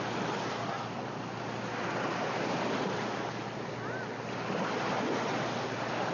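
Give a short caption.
Small sea waves washing onto a sandy beach: a steady noisy wash that swells and eases, with wind buffeting the microphone.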